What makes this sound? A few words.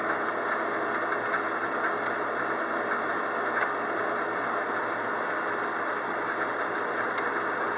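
rain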